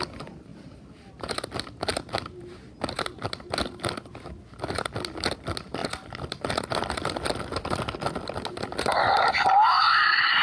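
Toy dinosaur being handled in a fleece blanket: scattered rustling and clicking, then near the end a loud raspy screech lasting about two seconds that cuts off suddenly.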